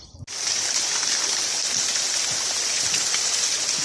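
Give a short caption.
Small waterfall: thin streams of water falling and splashing down a rock face, a steady hiss with fine patter.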